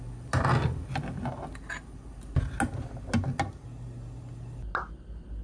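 Cherry tomatoes tipped from a small bowl into a pot of boiling water, with a splash about half a second in, then a few light clinks and taps as they are scooped out with a mesh strainer ladle. A single sharp ringing clink near the end is the loudest sound.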